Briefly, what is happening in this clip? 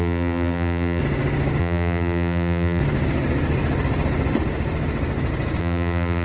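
Go-kart engine being driven around a track, its pitch rising and falling as it revs up and backs off.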